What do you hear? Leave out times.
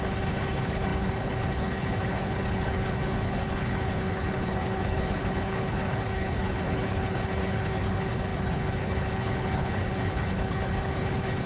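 Electric motor and propeller of an s800 FPV flying wing running at a steady throttle: a constant whine at several pitches over an even rushing noise.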